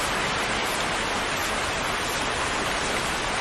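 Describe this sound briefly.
Steady, unbroken rushing noise like heavy rain, loud and even throughout, played as a soothing sound for a colicky baby.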